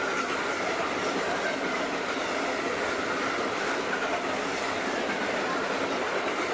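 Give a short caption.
A train running steadily along the rails, with a constant rolling noise and the clickety-clack of wheels over rail joints. A faint, wavering wheel squeal runs through it.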